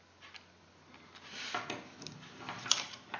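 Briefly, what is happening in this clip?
Small plastic Kinder Surprise toy figure being handled and fitted together: light plastic clicks and rubbing, with rustling against paper on a wooden tabletop.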